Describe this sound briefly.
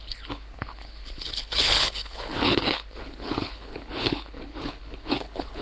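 Close-miked biting and chewing of clumps of fluffy white ice, a dense run of crisp crunches.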